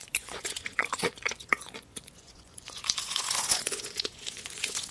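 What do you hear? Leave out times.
Bites into crispy deep-fried chicken batter and chewing, the crust really crunchy, with dense crackling throughout.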